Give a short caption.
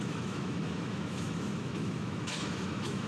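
Steady low rumbling noise heard while walking through a concrete pedestrian tunnel, with a few sharp clicks at irregular intervals.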